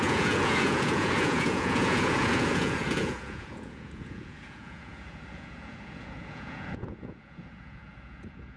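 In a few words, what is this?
passenger train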